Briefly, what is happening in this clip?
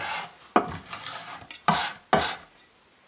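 Chinese cleaver chopping garlic on a wooden cutting board.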